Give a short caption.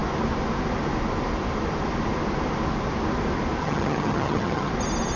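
Steady cockpit noise of a Boeing 737-800 in flight on approach: the constant rush of airflow and engines.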